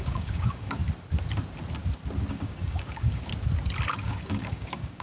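Handline being hauled in hand over hand from a small boat with a fighting fish on it. Scattered soft rustles and small knocks sit over a low, uneven rumble of the boat on the water.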